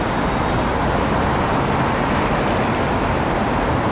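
Steady road-traffic noise from a city street, an even rumble with no distinct events.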